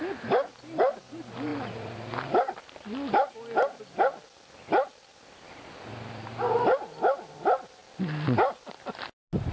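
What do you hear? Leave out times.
A dog barking repeatedly in quick, sharp barks.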